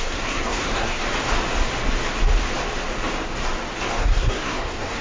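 Wire hand whisk stirring thick semolina batter in a plastic bowl: a steady scratchy rustling, with two soft low thuds.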